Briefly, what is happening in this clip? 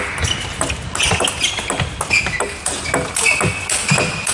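Table tennis rally.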